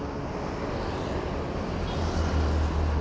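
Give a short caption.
Kawasaki Ninja H2's supercharged inline-four idling through an aftermarket slip-on exhaust.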